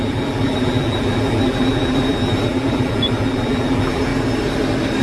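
Komatsu D375A-6 dozer's six-cylinder turbodiesel running steadily, heard from inside the cab as an even low drone with a thin steady high whine over it.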